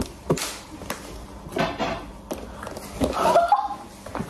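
A cardboard parcel box being handled and opened, with rustling of cardboard and packing and several sharp knocks. A brief voice is heard near the end.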